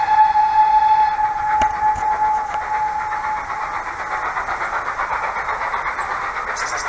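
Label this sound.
steam train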